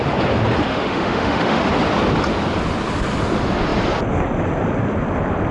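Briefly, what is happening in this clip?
Ocean waves surging and washing over a rocky reef shelf in a steady rush, with wind noise on the microphone.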